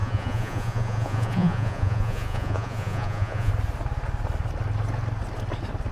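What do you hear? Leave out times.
Yamaha Vixion's single-cylinder engine running steadily under way, its low rumble swelling and easing with the throttle, over a rough stony track with scattered light knocks and rattles.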